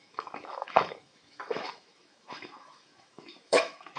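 A person gulping down a tall glass of peach-flavoured water close to the microphone, one big swallow about every second, the loudest about three and a half seconds in.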